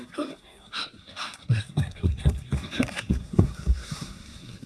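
Rapid, heavy panting close to the phone's microphone, about four or five breaths a second, starting about one and a half seconds in and easing off near the end.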